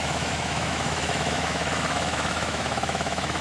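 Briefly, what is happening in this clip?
JASDF UH-60J Black Hawk rescue helicopter hovering.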